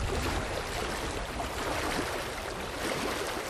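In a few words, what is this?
water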